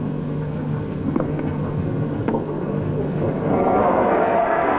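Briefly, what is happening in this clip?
Tennis ball struck by rackets in rallies.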